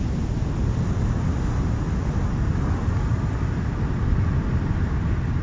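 Sea surf breaking and washing among rocky boulders, a steady rushing noise with a heavy low rumble that swells slightly about a second or two in.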